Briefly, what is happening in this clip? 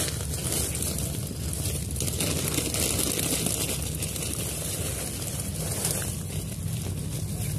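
Clear plastic bag crinkling and rustling in the hands as it is wrapped around a dry-grass nest, with irregular crackles throughout.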